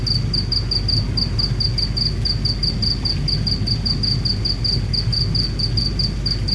small path, called "Sigge Gass", a cricket at night, at the edge of the butchery
(Sony PCM D50, Primo EM172)